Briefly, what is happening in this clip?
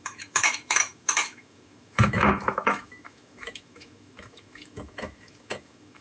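Metal spoon scraping and clinking against a plastic container and a glass mixing bowl as corn kernels are spooned onto pasta. The clicks come irregularly.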